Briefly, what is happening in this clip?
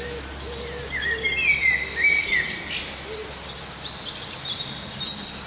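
Several songbirds singing over one another in short phrases of chirps and fast trills.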